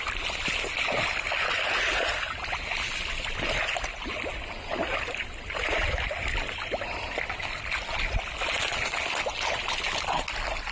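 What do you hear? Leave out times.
Hands and arms sloshing and squelching through thick, watery pond mud.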